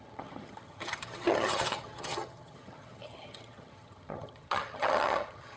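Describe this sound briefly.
A metal sheet pan holding a ceramic baking dish is handled and slid into and out of an oven: scattered knocks and scrapes of metal on the oven rack and door.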